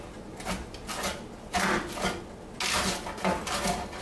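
A butter knife chopping baked french fries on a foil-lined baking sheet: irregular scrapes and taps of the blade against the foil and pan, the loudest about two seconds in and a quick run of strokes around three seconds.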